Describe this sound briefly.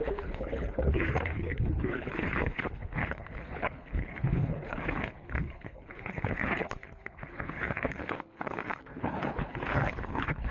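Water sloshing and splashing against a small boat, with irregular knocks and thumps throughout.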